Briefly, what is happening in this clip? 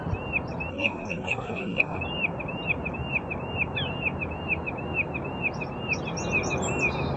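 Birds calling over a quiet, steady low rumble of distant city noise.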